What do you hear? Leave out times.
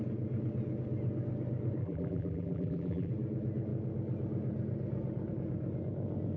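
Fishing trawler's engine and deck machinery running with a loud, steady drone during the haul of a trawl full of capelin.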